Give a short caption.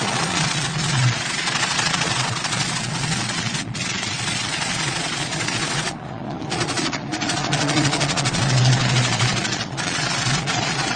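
Stiff hand brush scrubbing a wet, soapy rug in rapid strokes: a dense, steady scratching hiss that breaks off briefly a few times.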